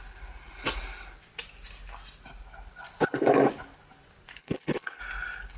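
Mostly near silence, with a faint click about a second in and one short, louder scrape about three and a half seconds in. These are small plastic parts of a Nokia N80 body shell being handled and pried loose.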